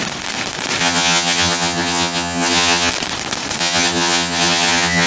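Crackling firework throwing off showers of sparks: a dense, rapid crackle of many small pops, with a brief whistle near the end.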